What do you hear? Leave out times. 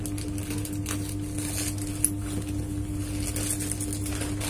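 Plastic courier mailer bag crinkling and rustling as it is handled and opened.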